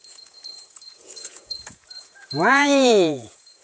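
A cow moos once, a single call of about a second that rises and falls in pitch, a little past the middle. Before it there is faint rustling of steps through dry stubble.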